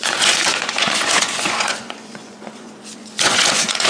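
A plastic bag of shredded cheese crinkling in two bursts, about half a second in and again near the end, as cheese is shaken out of it onto a pizza.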